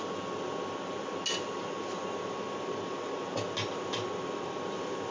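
Induction cooktop running at full power, its cooling fan giving a steady hum with a thin constant whine. One sharp click about one and a half seconds in and a few lighter clicks about three and a half seconds in.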